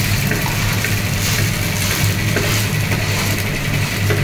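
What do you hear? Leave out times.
Millet dosa sizzling on a hot pan, with a metal spatula scraping and clicking against the pan as it loosens and lifts the dosa. A steady low hum runs underneath.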